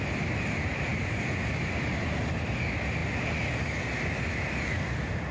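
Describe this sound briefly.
700 series Shinkansen bullet train passing through the station at high speed without stopping.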